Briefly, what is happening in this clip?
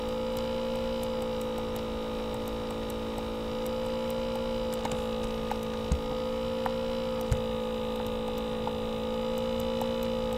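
Steady electrical hum, made of a couple of steady tones.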